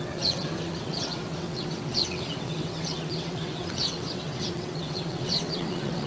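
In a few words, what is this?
bird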